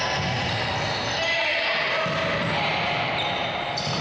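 Reverberant sports-hall noise of an indoor volleyball rally: players' indistinct voices and shouts, sneakers on the wooden court and the ball being played.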